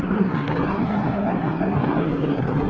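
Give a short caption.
English Electric Canberra PR9's twin Rolls-Royce Avon turbojets at take-off power as it lifts off and climbs away.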